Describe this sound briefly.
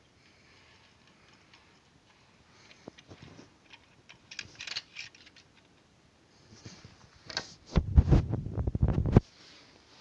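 Model train rattling on its track: scattered faint clicks.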